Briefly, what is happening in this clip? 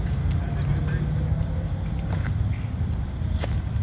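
Insects trilling steadily at one high pitch outdoors, over a low rumble and a few faint clicks.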